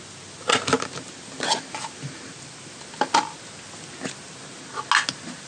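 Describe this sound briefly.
Telescope eyepieces and their plastic dust caps being handled: a series of short, sharp clicks and knocks in small clusters.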